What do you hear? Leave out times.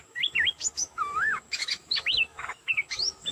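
Stripe-throated bulbul, a caged decoy used to lure wild bulbuls, calling in rapid, busy runs of short chirps and whistles with only brief pauses.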